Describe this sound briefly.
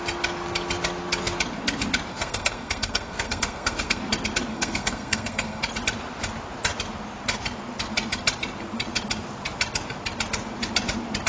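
Ferguson TE20 tractor engine idling, with a fast, even ticking knock.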